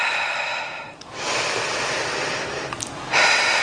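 A woman breathing audibly into a close microphone: about three long breaths in and out, each a second or more, paced with the curl and extend of single-arm bicep curls on a reformer strap.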